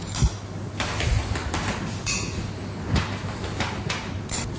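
A metal spoon clicking against a small glass bowl and scraping over toasted bread as chopped garlic is spread on the slices: a few light, scattered clicks, the sharpest near the end.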